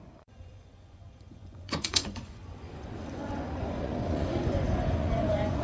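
A quick rattle of sharp clicks about one and a half seconds in, then city street sound from below that swells steadily louder, with faint voices in it.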